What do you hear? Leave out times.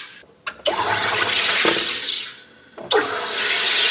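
SodaStream Terra soda maker carbonating a bottle of water.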